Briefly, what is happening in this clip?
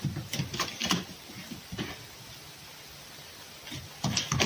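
Irregular bursts of scuffling, rustling and knocking from a fox scampering and pouncing on a straw-strewn dirt floor as it plays with a tennis ball.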